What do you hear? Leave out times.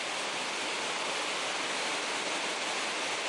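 A person breathing out steadily close to the microphone, a long even hiss that slowly grows a little louder.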